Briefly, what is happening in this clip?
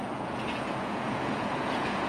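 Diesel road train with three side-tipper trailers approaching and passing.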